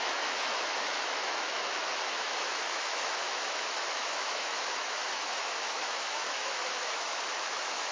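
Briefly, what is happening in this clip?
Ocean surf breaking on a beach.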